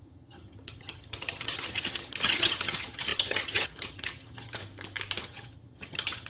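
Silicone spatula scraping buttercream around a stainless steel mixing bowl and a plastic piping bag crinkling as it is filled: irregular scrapes, taps and rustles that start about half a second in, with a short pause near the end.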